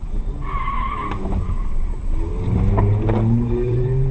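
A car engine accelerating, its pitch rising slowly through the second half, after a brief wavering high squeal about a second in and a few light knocks.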